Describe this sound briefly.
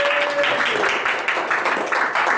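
Audience applauding a comedian coming on stage.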